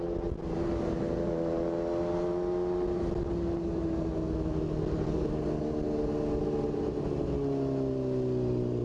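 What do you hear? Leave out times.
Kawasaki ZX-6R inline-four engine running under way. Its pitch sags and recovers.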